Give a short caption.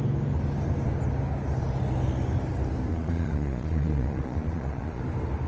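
Steady low engine drone with a thin high whine throughout.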